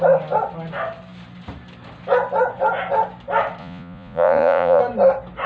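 A dog barking repeatedly in short runs of barks, with a run about two seconds in and another near the end.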